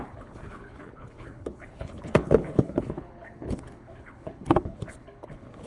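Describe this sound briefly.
Cardboard hobby boxes of baseball cards being pulled out of a tightly packed corrugated shipping case, knocking and scraping against each other and the case walls.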